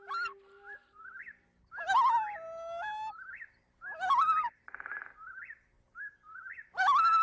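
Held flute notes stop about half a second in, then birds call: short rising chirps about once a second, three louder whistled calls that bend in pitch, and a brief harsh buzzy call in the middle.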